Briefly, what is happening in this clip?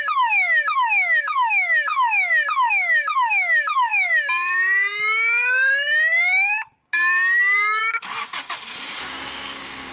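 Car alarm siren cycling through its tones: a fast warble, slower sweeps, falling chirps.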